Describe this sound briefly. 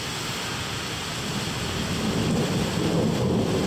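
Steady rain falling in a thunderstorm.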